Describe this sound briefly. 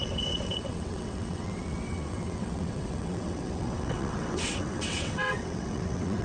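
Gillig Advantage low-floor transit bus.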